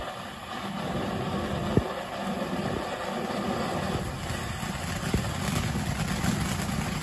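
Phantom Fireworks 'Peach Flower in Spring' ground fountain burning with a steady rushing hiss, broken by a few sharp pops, the loudest about one and a half seconds in.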